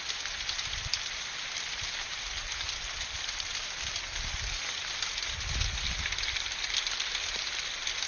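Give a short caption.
Steady rain falling.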